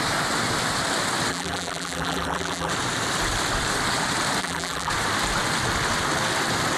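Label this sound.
stream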